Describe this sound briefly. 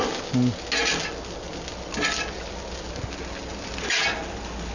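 Metal spatula scraping across the steel top of a Blackstone griddle in about six short, separate strokes, over a faint steady sizzle of chicken and rice frying.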